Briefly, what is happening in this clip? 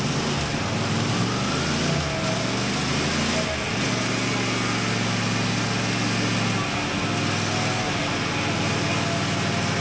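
CFMoto 450MT's parallel-twin engine running on a chassis dyno with its clutch switch bridged, so the ECU is using its clutch-in ignition timing.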